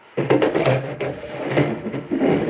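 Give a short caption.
Metal snowmobile loading ramp being handled and slid onto a pickup truck: several separate scrapes and knocks.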